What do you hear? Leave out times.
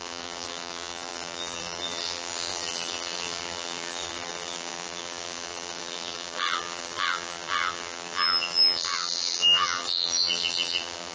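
A songbird singing three phrases, each a quick run of repeated down-slurred notes ending in a higher flourish, over a steady faint high hiss.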